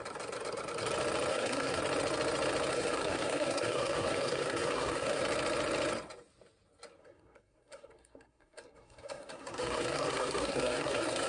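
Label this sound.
sewing machine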